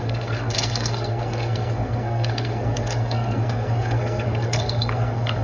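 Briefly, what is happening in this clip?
Almonds and pistachios sizzling in ghee in a wok, a steady frying hiss with a few faint crackles, over a constant low hum.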